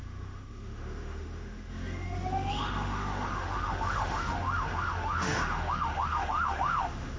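Police car siren winding up in pitch, then wailing quickly up and down, about two and a half cycles a second, and cutting off abruptly about six and a half seconds in. Under it runs the low rumble of the motorcycle riding in traffic.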